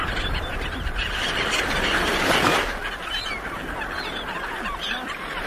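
A flock of gulls calling: many short, overlapping rising-and-falling calls, over a steady low rush of wind.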